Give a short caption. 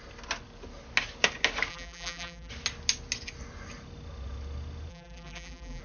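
Small pieces of steel clinking and clicking against each other and the jaws of a bench vise as they are handled and set butt to butt.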